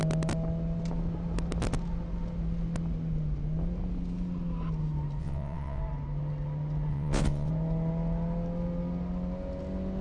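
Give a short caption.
Mazda MX-5 NA 1.8's four-cylinder engine pulling hard on track, heard from inside the cabin.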